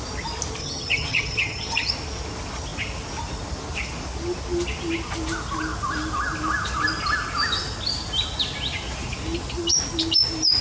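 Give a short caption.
Wild birds calling in the background.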